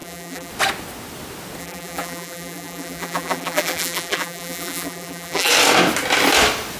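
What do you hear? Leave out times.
Scattered light clicks and ticks of a small screwdriver turning out the tiny screws that hold a laptop's LCD panel in its frame, metal tool on screws and plastic.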